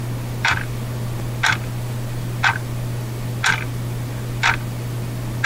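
A clock ticking faintly, one tick a second, over a low steady hum.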